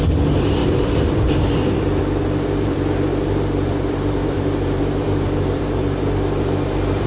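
Steady low background hum of a quiet small room, with a single faint tap just after the start.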